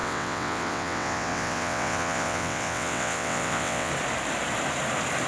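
A small, shallow creek flowing over rocks and snags: a steady, even sound of running water.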